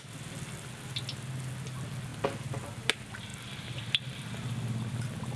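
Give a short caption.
Batter-coated squid deep-frying in hot oil in a wok: a steady sizzle broken by about five sharp spattering pops. The sizzle swells as more pieces go into the oil.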